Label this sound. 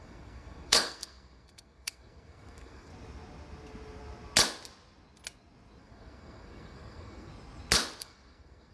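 air pistol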